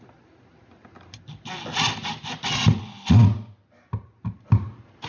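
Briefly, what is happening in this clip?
Milwaukee cordless impact driver driving a wall receptacle's mounting screws into the electrical box.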